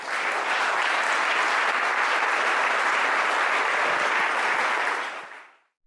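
Audience applauding after a talk, a dense steady clapping that fades out near the end.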